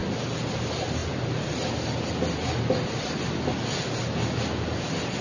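Whiteboard marker writing: faint, scratchy strokes of the felt tip across the board.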